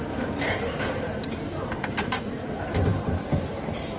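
A few sharp clinks of a metal serving utensil against a ceramic plate, clustered around the middle, over the steady background din of a restaurant dining room.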